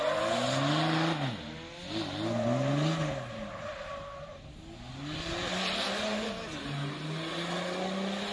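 Rally car engine revving, its pitch rising and falling twice in quick swells, then climbing and holding steady near the end, with tyre noise underneath.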